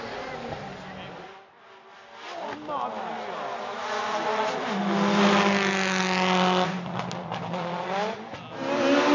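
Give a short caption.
Rally cars driven hard one after another, their engines revving high and dropping through gear changes and lifts off the throttle.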